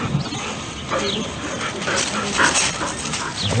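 Australian shepherd dogs making short, soft vocal sounds as they play close by, among scattered brief rustles and scuffs.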